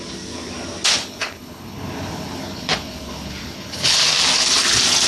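A few sharp clicks over whole spices tempering in hot oil in a kadhai. About three and a half seconds in, chopped onion goes into the hot oil and a loud, steady sizzle starts suddenly.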